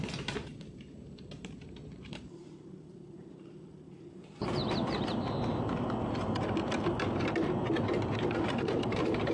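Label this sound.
dog claws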